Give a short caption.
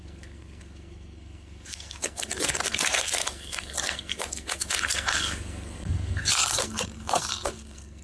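Car tyre rolling over and crushing silicone pop-it fidget toys.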